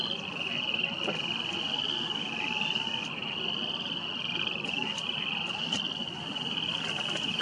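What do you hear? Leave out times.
A dense chorus of frogs calling from a marsh, a steady high trilling that never breaks.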